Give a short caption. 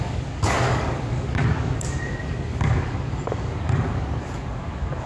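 Basketball bouncing on a hard outdoor court: about six separate sharp bounces at uneven intervals, with no steady dribbling rhythm.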